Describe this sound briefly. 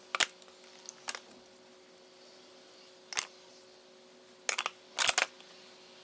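Electric bench sander running with wood being sanded on it, the noise steady with brief dips several times.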